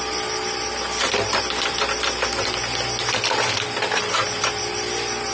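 A cloth rubbed and wiped over the plastic parts and ink tubes inside an opened inkjet printer, a run of scuffs and light clicks from about half a second in until about four seconds in, over a steady hum.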